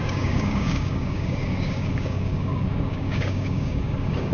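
Car engine idling, a steady low hum heard from inside the cabin, with a few faint clicks and rustles.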